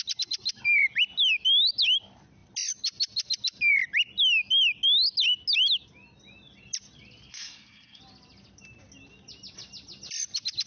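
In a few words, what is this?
magpie-robin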